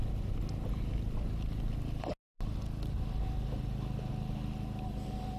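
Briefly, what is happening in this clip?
Low, steady hum of a boat motor running on the lake.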